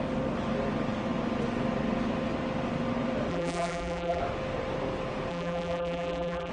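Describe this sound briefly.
Diesel double-decker bus engines running as a bus pulls away.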